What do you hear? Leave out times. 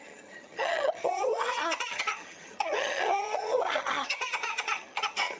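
A five-month-old baby laughing in several bursts, set off by an adult's imitated monkey noises.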